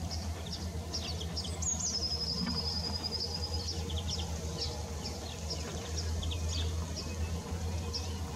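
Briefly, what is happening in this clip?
European greenfinch calling: a high note that drops quickly.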